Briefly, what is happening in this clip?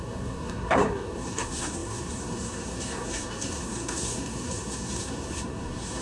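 Hands kneading a stiff, sticky peanut butter fudge dough full of chopped pecans on a plastic cutting board.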